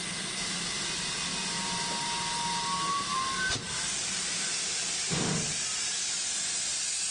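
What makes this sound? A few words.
steam locomotive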